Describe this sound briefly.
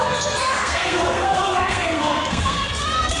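Basketball bouncing on a gym floor during a game, amid many overlapping voices of players and spectators in a large hall.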